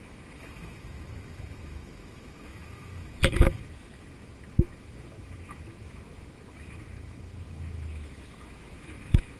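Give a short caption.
Muffled underwater sound picked up by a GoPro tied to a lead jigger hanging on a hand line: a faint low murmur broken by several sharp knocks.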